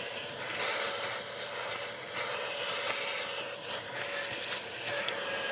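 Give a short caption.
Vacuum cleaner running steadily, its nozzle rubbing and scraping over car floor carpet as it sucks up crumbs and debris.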